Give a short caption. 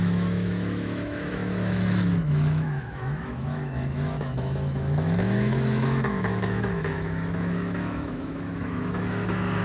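Pickup truck engine running steadily.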